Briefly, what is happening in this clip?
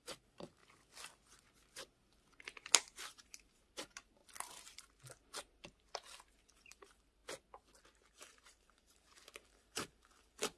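Hands kneading and squeezing a large mass of glossy, glitter-filled slime, giving irregular sticky clicks and wet pops, with a few louder snaps.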